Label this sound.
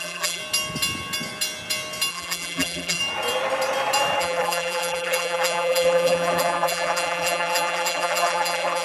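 train horn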